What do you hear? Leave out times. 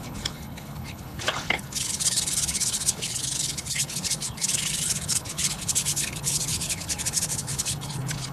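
Hand wet sanding of a carbon fiber shift surround.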